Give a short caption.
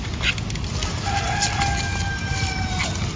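Chickens.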